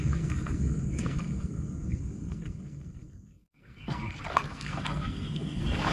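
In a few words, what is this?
wading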